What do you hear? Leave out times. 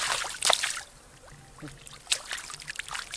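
Bare feet wading and splashing through shallow muddy water.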